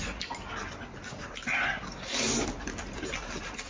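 A man slurping beef noodle soup from a bowl held to his mouth. There are two louder slurps, at about one and a half and two and a half seconds in, with softer eating noises between them.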